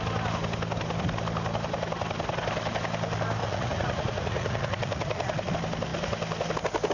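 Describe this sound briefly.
Military turbine helicopter running close by: a steady low engine and rotor drone.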